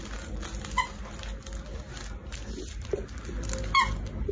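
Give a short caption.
A dachshund chewing and tugging a plush dog toy: crinkling and rustling throughout.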